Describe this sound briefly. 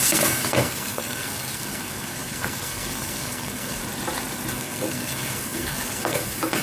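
Tomatoes, onions and garlic sizzling steadily in a stainless steel pan, with a wooden spoon stirring and now and then knocking and scraping against the pan.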